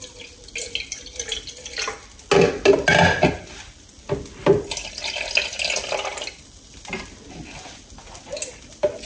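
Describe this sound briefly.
Kitchen sink sounds: tap water running in short spells and dripping, with dishes and utensils knocking and clattering, and several louder knocks.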